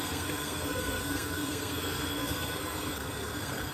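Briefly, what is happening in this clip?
Steady low rumble of a gas burner running under a large iron kadhai of hot oil, with a steady hum over it.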